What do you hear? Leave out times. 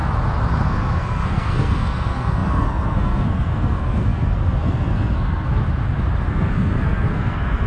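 Steady road noise from a car cruising at about 80 km/h on an expressway: a constant low rumble of tyres and wind with a softer hiss above it.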